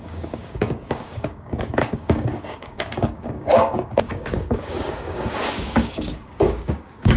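Handling of a cardboard cake box while it is opened by hand: a satin ribbon and cardboard rustling and sliding, with irregular knocks of the box against the table. The loudest knock comes about three seconds in, two more come near the end, and there is a stretch of sliding and scraping between them.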